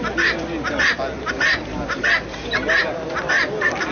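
Domestic fowl calling over and over in a steady rhythm, about one and a half short nasal calls a second, with people's voices murmuring underneath.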